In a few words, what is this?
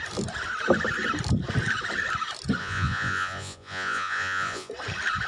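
fishing reel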